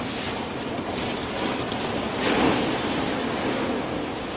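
Ocean surf breaking and washing against a rocky lava shoreline where molten lava enters the sea, a steady rush with a stronger surge about two and a half seconds in.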